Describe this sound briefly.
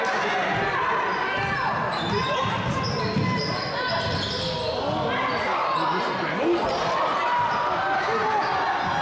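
Basketball game sounds in a gymnasium: a ball bouncing on the hardwood court amid players' and onlookers' voices, echoing in the large hall.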